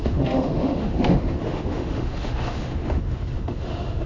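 Wind rumbling on the microphone over water, with short splashes beside an inflatable boat as a hooked barramundi thrashes at the surface.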